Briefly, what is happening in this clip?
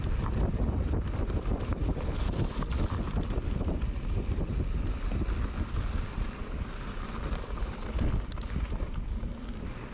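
Mountain bike rolling fast down a dirt trail: wind rushing over the microphone and tyre noise on dirt and dry leaves, with scattered rattles and clicks from the bike over bumps.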